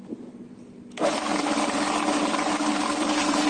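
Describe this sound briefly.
Electric meatball-dough mixer's motor running steadily with a whine while its paddle churns the dough.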